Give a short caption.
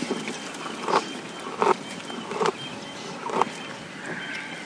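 Scattered sharp snaps of twigs and leaves being pulled and stripped by a browsing giraffe.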